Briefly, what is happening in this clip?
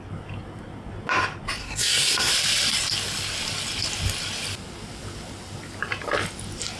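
Mixed vegetables (carrots, baby corn, green beans) stir-frying in hot oil in a non-stick wok.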